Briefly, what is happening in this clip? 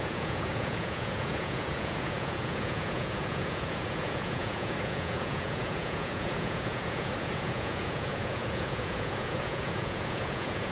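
Small waterfall pouring down a rocky drop into a fast stream: a steady, unbroken rush of falling and churning water.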